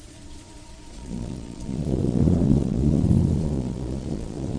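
Thunder rumbling over steady rain, building about a second in into a long, deep, rolling peal.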